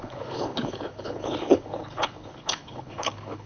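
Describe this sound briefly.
Two people eating rice and fish curry with their hands: close chewing and wet mouth smacks.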